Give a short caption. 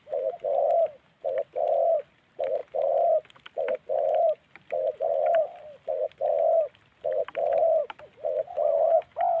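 Spotted doves cooing repeatedly.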